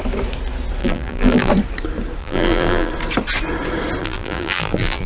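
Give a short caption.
Handling noise from a folding solar panel being moved and opened out: scattered light clicks and knocks with rustling.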